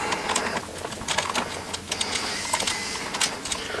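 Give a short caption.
Scattered light clicks and rustling of hands working electrical wires and plastic Wago 221 lever connectors at an outlet box.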